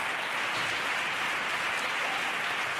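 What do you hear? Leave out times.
Theatre audience applauding steadily.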